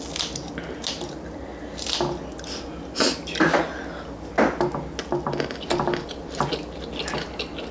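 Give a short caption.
Two people eating ramen: noodles and soup slurped, chewing, and chopsticks, scissors and ladles clicking against bowls and a metal pan in many short sounds.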